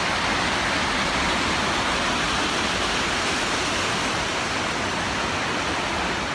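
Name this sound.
river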